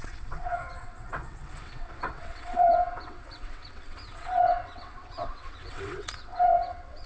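Chickens clucking, a short low cluck about every two seconds, with faint high chirps repeating throughout.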